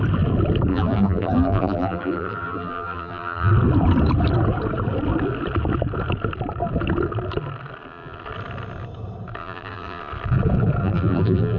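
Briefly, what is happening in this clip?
Muffled underwater water noise on an underwater camera.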